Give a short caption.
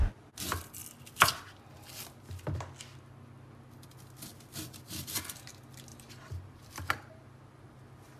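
Kitchen knife slicing a red onion on a bamboo cutting board: a dozen or so irregular, sharp taps of the blade against the board, with quieter rubbing of onion skin between cuts.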